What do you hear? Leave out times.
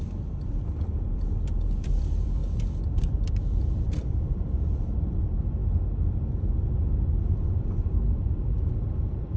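Steady low rumble of a car's road and engine noise heard from inside the cabin.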